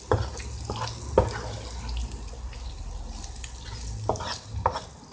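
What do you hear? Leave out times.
Wooden spatula stirring diced chicken in a nonstick frying pan: irregular scrapes and knocks against the pan, over a faint sizzle of frying oil.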